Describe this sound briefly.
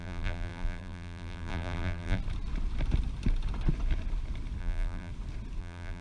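Wind rumbling and buffeting on the microphone of a moving bicycle, rising and falling in strength.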